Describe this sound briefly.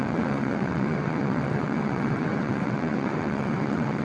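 Steady running noise of a Sanyo Shinkansen Sakura bullet train travelling at speed, heard from inside the passenger car.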